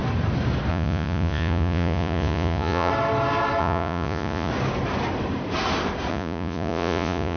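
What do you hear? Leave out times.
Long container freight train rolling past, its wagons' wheels giving a steady rumble and clatter on the rails.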